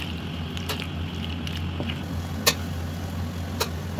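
Penne being stirred into thick creamy white sauce in a frying pan, a soft wet squelching with a few sharp clicks of the utensil against the pan, over a steady low hum.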